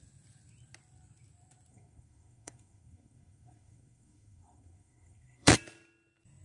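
A single air-rifle shot about five and a half seconds in: one sharp crack with a brief ring-off, after a quiet aim broken only by a few faint clicks.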